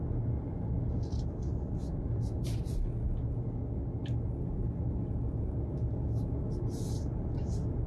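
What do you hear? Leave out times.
Steady low rumble of a car's engine and tyres heard inside the cabin while driving slowly, with a few brief hisses and faint clicks along the way.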